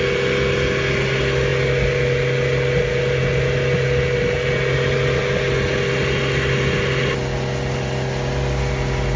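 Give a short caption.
Johnson outboard motor running steadily under way.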